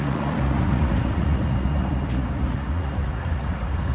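Steady low outdoor rumble, with a couple of light clicks a little past the middle as a metal muffin tin is set on the pellet grill and its lid is shut.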